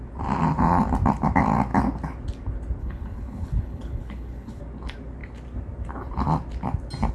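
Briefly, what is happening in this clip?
Maltese dog eating dry kibble from a stainless steel bowl: scattered crunching and small clicks of the food and bowl.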